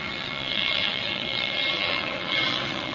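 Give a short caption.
IndiGo Airbus A320's jet engines on final approach, a steady rumble with a faint high whine that grows slowly louder as the airliner closes in.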